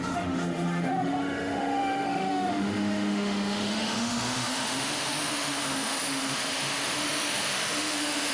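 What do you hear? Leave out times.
John Deere superstock pulling tractor's turbocharged diesel engine revving to full throttle under load as it pulls the sled.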